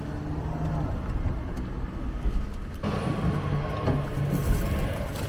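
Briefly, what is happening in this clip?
Steady low engine rumble, with a few sharp metallic clicks late on as the cast-iron taiyaki molds are handled.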